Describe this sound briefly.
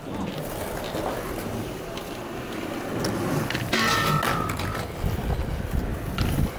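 Skateboards rolling on smooth concrete, broken by sharp clacks of the boards popping and landing.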